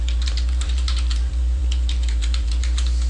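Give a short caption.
Typing on a computer keyboard.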